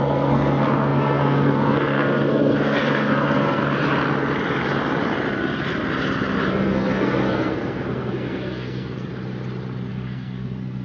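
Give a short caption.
Eurocopter AS350 helicopter's single turboshaft engine and rotors running as it makes low passes on a crop-spraying run.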